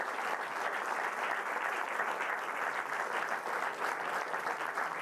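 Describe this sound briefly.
Audience applauding.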